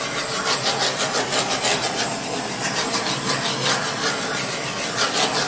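Handheld torch flame hissing steadily as it is passed over wet acrylic paint on a canvas, popping the air bubbles in the pour.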